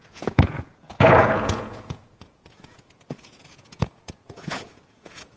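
Football being kicked and touched close by: a sharp thud about half a second in, a louder scuffing thud just after a second that fades out, then a scatter of light taps from the ball and feet.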